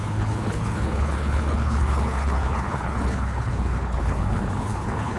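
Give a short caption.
Road traffic: a steady low rumble of vehicle engines and tyres, with the engine drone shifting in pitch as vehicles pass.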